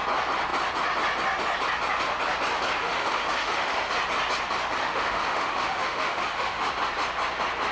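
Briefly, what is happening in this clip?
Chesapeake & Ohio 614, a 4-8-4 steam locomotive, working hard, its exhaust chuffing in a fast, steady rhythm with a hiss of steam.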